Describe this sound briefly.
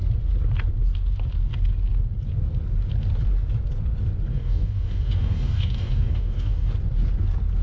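Steady low rumble of wind buffeting the microphone, with tyres rolling over a rough dirt road, from a moving bicycle.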